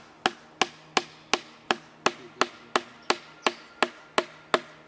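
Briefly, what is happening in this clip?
Wood-on-wood knocking: tools struck into a log, first light and irregular over a low steady hum.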